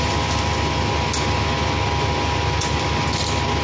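Close-miked eating by hand: a few sharp, wet clicks from mouth and fingers as rice and salted fish are chewed, one about a second in, another nearly three seconds in and a quick cluster just after, over a steady low hum.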